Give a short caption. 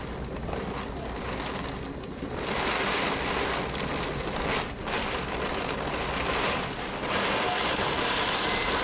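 Heavy thunderstorm rain driven by gusting wind against a window, coming in loud surges.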